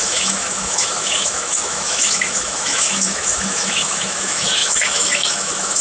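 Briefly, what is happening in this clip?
Water running steadily from a single-lever mixer tap into a Twyford Portman ceramic wash basin, splashing over a hand held under the stream.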